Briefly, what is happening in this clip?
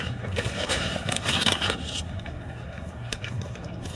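Paper food wrapper rustling and crinkling in the lap.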